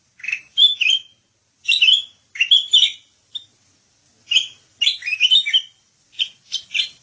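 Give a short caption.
Kutilang emas bulbul singing hard and without pause.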